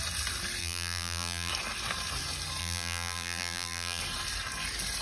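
Water running steadily from a standpipe tap and splashing over skinned rooster carcasses as they are rinsed by hand.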